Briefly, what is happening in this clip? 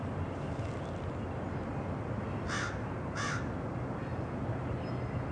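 Crows cawing in short series of two to four calls, repeated several times, over the steady low rumble of a CN double-stack container freight train rolling past.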